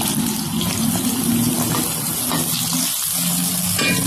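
Sliced onions frying in hot oil in a kadhai, sizzling up strongly just after they go in, with a few clicks of the metal spoon against the pan as they are stirred.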